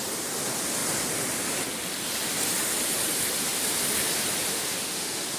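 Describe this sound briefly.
Ocean surf.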